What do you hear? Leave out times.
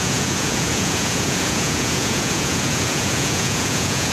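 A muddy river in flood pouring over a wide rocky waterfall and churning over boulders: a loud, steady rush of water.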